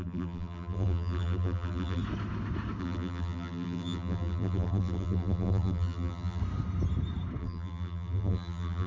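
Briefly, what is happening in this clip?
Bulldozer's diesel engine running steadily under load, with occasional knocks and clatter of stone.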